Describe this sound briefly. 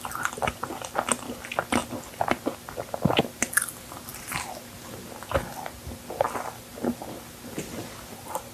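A person biting and chewing a chocolate-coated marshmallow cookie: a steady run of mouth clicks and smacks with crunchy bites.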